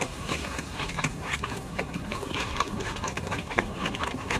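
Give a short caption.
A person biting into a cheeseburger and chewing it: faint, irregular wet mouth clicks and smacks.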